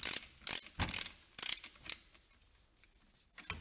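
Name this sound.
ratchet wrench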